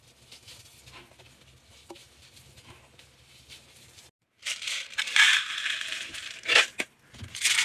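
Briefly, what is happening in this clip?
Gloved hand softly crunching and squeezing powdered laundry detergent in a washing-machine drum.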